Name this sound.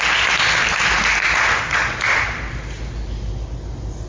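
applause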